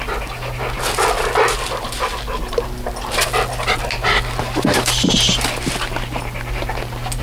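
A yellow Labrador-type dog panting in quick, rhythmic breaths.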